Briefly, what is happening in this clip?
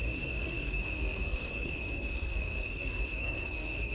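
Night insects, likely crickets, trilling steadily on one high pitch without a break, with scattered faint higher chirps, over a low steady rumble.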